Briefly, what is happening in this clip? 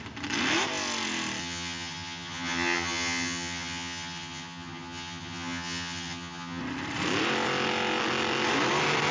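Super Stock Chevy II Nova drag car's V8 engine.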